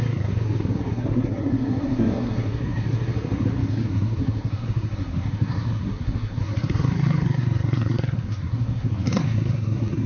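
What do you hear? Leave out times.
Honda Grom's small single-cylinder four-stroke engine running at low speed, its pitch rising and falling again and again as the throttle is opened and closed in stop-and-go riding.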